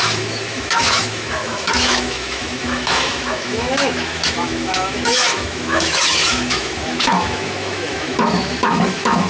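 A spatula stirring and scraping food in a hot pan, with frying sizzle underneath. The strokes come about once a second and quicken near the end.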